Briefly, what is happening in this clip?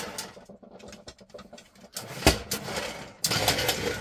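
Dog nudging and knocking a plastic treat-dispenser toy across a vinyl floor: irregular clatters and scrapes.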